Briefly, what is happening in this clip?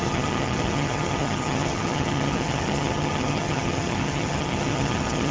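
Steady hum of ship's engine-room machinery, with several constant tones.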